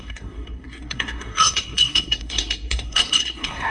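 Metal coil-over shock parts clinking and tapping together as the spring seat and collar are fitted onto the coil spring by hand. The taps are irregular, come in small clusters, and ring briefly.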